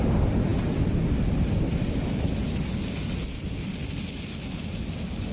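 Wood crusher (wood chipper) running steadily with a dense rumbling noise as it throws out wood chips onto the pile; it gets a little quieter a little over halfway through.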